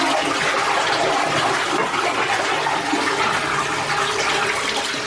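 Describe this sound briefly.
A toilet flushing: a sudden rush of water that slowly dies down as the cistern empties and refills.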